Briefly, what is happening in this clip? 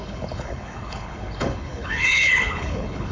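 Cat in heat yowling during mating.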